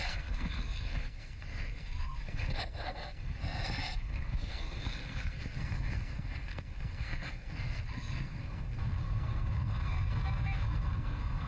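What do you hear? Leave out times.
Steady low rumble of wind on the microphone, with a few short scraping splashes as a spade digs into wet sand under shallow water.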